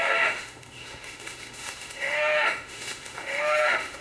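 Capuchin monkey calling: four short, high calls, each rising and then falling in pitch, with pauses between them.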